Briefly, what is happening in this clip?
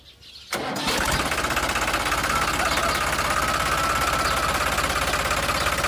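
Tractor engine running with a knocking beat.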